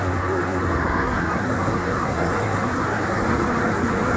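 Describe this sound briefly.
DR1A diesel multiple unit's diesel engine running at idle in a steady drone with a low hum.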